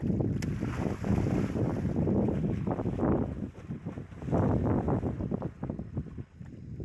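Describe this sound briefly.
Loud rumbling and rustling noise on the microphone in uneven swells, from the camera being carried and rubbed while its holder moves in the dark.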